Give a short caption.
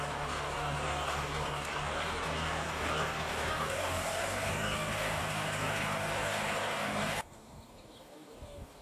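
Diesel tractor engines running steadily, the sound changing abruptly at several cuts between machines.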